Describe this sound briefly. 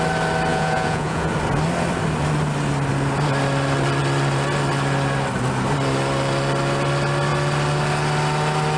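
Open-wheel formula race car's engine heard from on board at racing speed, revs climbing steadily and dropping sharply at several gear changes, with brief throttle blips.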